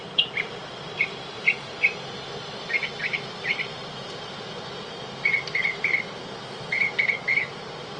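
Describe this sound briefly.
Recorded bird chirps played back from a bird-sound video.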